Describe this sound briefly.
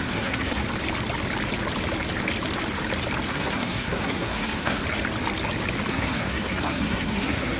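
Small woodland creek running over stones, a steady rush and trickle of water.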